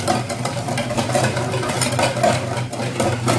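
Wire whisk beating a semolina batter in a plastic mixing bowl: quick, repeated scraping and clicking strokes, over a steady low hum.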